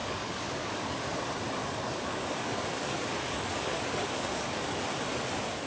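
Small waterfall cascading down rock slabs into a pool: a steady, loud rush of falling water that fades out near the end.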